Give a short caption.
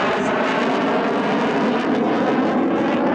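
CF-18 Hornet's twin General Electric F404 turbofans running in afterburner: loud, steady jet noise.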